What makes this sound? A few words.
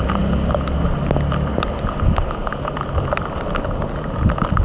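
wind noise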